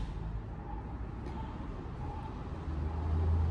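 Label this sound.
rumble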